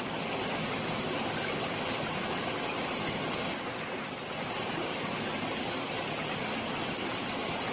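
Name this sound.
ambient noise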